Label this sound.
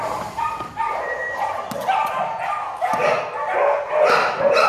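dog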